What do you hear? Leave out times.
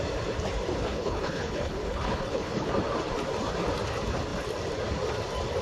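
Steady running rumble of a moving passenger train, the Hussain Sagar Express, heard from an open window of the coach.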